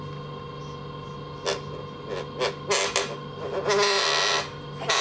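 Steady hum of a moving passenger train carriage. From about one and a half seconds in, a seatback fold-down plastic tray table is worked open, giving several loud, harsh squeaking scrapes.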